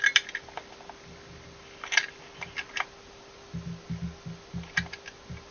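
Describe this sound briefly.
Plastic clicks and clatter from a Radiomaster Zorro RC transmitter's sticks and self-centering sliders being pushed to their ends and released during calibration.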